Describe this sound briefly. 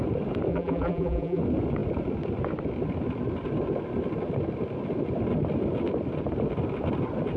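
Wind rushing and buffeting over the microphone of a moving motor scooter, with the scooter's running noise underneath.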